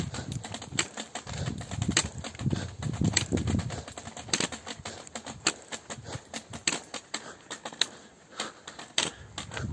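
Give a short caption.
Footsteps on an asphalt road, a string of irregular sharp clicks, with low gusts of wind buffeting the microphone.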